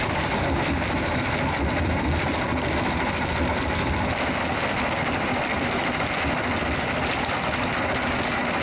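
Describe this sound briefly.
Mobile screening plant running steadily: diesel engine and vibrating screen, with lumps of iron ore rattling down off the conveyors onto the stockpile.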